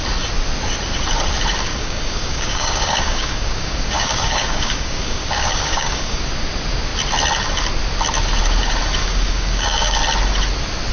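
A small DC motor's bare shaft drives the rim of a thin plastic turntable platter by friction, over a steady low hum. A rubbing rasp recurs about every second and a half as the platter turns. The drive is not yet smooth, which the builder means to cure by padding the motor shaft with heat shrink.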